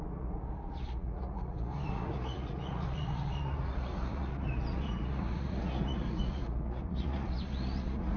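Outdoor background: a steady low rumble with short, high bird chirps scattered through it, a few of them about one and a half seconds in and more near the end.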